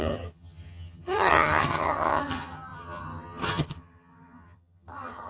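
A child's voiced dinosaur roar, made with the mouth during toy play: a short harsh burst, then a long cry that falls in pitch, and a shorter one near the end. A few sharp plastic knocks from the toys come about three and a half seconds in.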